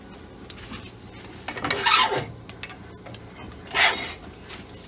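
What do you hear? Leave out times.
A wood lathe's motor hums steadily, with one faint click.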